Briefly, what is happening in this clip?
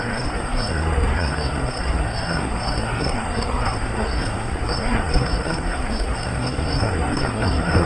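Insects chirping in a steady, even rhythm of high pulses.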